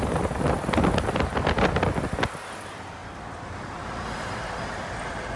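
Wind buffeting the microphone over waves breaking on a rocky shore, cut off suddenly about two and a half seconds in by the quieter, steady rumble of road noise inside a moving car's cabin.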